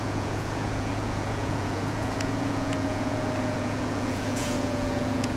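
Interior running noise of a New Flyer DE60LFR diesel-electric hybrid articulated bus under way, with a Cummins ISL9 engine and an Allison EP50 hybrid drive. A steady drone carries a faint whine that sinks slightly in pitch, with a few light rattles from the cabin.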